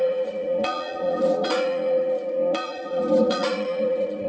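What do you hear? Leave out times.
Two small Marinelli-cast church bells swinging full circle and ringing in a continuous, uneven peal.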